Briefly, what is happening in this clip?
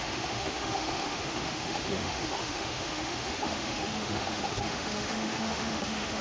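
Small rocky stream trickling over stones.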